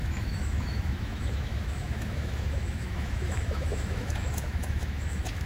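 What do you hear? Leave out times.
Outdoor wind rumbling on the microphone, with faint scattered clicks and a few short, high chirps.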